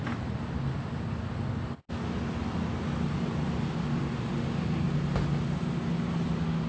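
Steady mechanical hum and hiss of shop background noise, cutting out for an instant about one and a half seconds in, with one faint click past the middle.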